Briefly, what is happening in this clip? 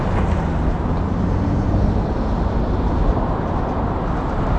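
Steady car noise, a low engine and road rumble.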